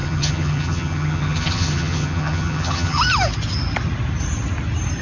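Puppies play-fighting: one puppy gives a short whine that falls in pitch about halfway through, and another whine starts near the end, over a steady low rumble.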